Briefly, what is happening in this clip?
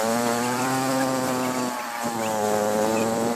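A small engine of the vehicle carrying the camera, running along the road with a buzzing note.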